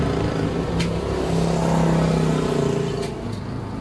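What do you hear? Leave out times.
A vehicle engine running steadily nearby.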